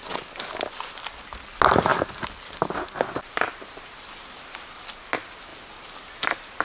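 Scattered knocks and clicks, the loudest about one and a half seconds in, with a few lighter ones spread through the rest.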